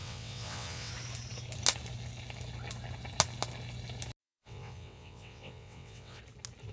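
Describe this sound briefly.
Pork kimchi stew simmering and bubbling in a tiny cast-iron pot over a small open fire.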